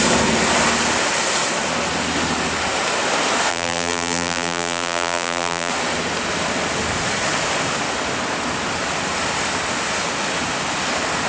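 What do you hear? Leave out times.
Rough sea surf breaking and churning in a harbour entrance, with wind buffeting the microphone.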